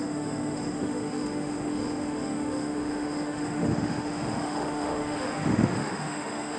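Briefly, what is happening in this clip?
Freight train of covered hopper cars rolling away over the rails.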